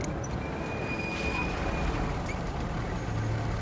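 Heavy truck engines running with a steady rumble, with a thin high whine over the first half.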